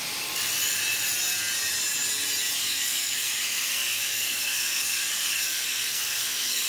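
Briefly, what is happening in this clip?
Inclined screw conveyor running, its motor-driven steel screw turning inside the tube.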